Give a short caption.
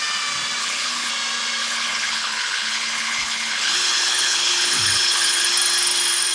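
Cordless drill drilling without hammer action in one long run.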